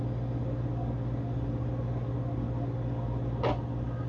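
Steady low mechanical hum, like a motor running, with one short sharp click about three and a half seconds in.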